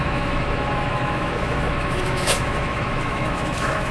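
Steady grocery-store background hum with faint steady tones running through it, and one sharp click about two and a half seconds in.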